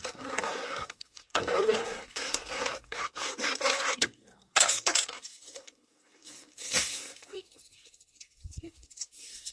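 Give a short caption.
Steel cooking pot being emptied and rinsed at a water tank's tap: small knocks and clinks of a metal utensil against the pot.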